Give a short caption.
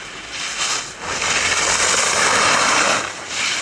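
Wind buffeting the microphone and water rushing along a boat's hull.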